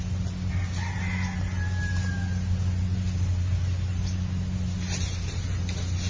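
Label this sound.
rooster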